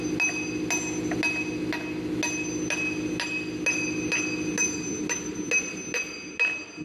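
Steady, evenly spaced hammer blows on metal, about two a second, each with a short metallic ring. A steady hum runs underneath and fades near the end.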